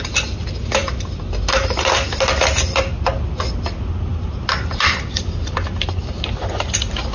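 Irregular plastic clicks and taps as the handle and clamp parts of a Wild Badger Power 40V string trimmer are handled and fitted onto its metal shaft, the sharpest click about five seconds in.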